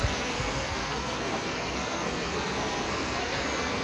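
Heavy rain and strong wind during a storm: a steady, even rushing noise.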